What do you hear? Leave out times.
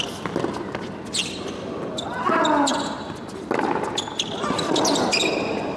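Tennis rally.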